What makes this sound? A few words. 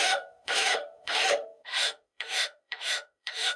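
metal file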